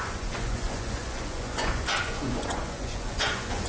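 Four or five faint, sharp clicks at irregular intervals from a laptop's keys and touchpad as web pages are clicked through, over a steady low room hum.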